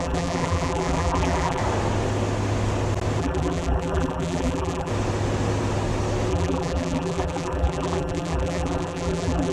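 Steady machine hum with an even hiss, unchanging throughout, like a running fan or air-conditioning unit.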